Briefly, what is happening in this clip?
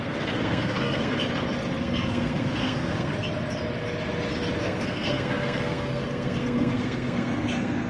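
Steady rumble of road traffic with a low engine hum.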